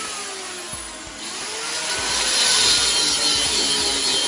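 Power tool cutting steel leaf-spring U-bolts and bolts off a truck axle: a steady hissing grind that grows louder about one and a half seconds in.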